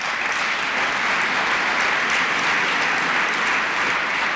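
Audience applauding, loud and steady.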